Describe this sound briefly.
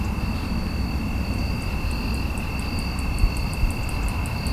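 Night ambience: insects trilling steadily on two high pitches over a low, constant rumble.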